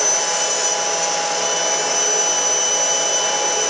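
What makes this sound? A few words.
electric motor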